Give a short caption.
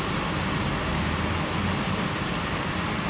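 Steady outdoor background noise with a low rumble, even throughout, with no distinct events.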